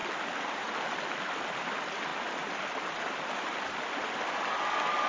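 Large concert audience making a steady wash of cheering and applause that grows louder, with whoops and shouts rising out of it near the end.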